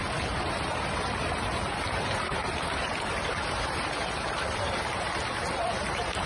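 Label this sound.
floodwater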